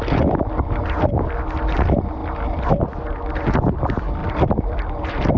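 Dishwasher spray arms throwing water against the tub walls and rack, heard from inside the running machine: a continuous rushing hiss with irregular louder gushes as the jets sweep past, over a steady low hum.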